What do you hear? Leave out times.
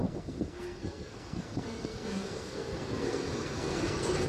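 Loaded flatcars of a long freight train rolling past: a steady rumble and clatter of steel wheels on rail.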